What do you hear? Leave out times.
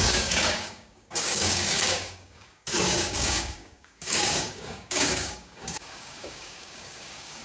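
Hand float being rubbed over fresh cement render in repeated scraping strokes, the finishing pass on a plastered wall.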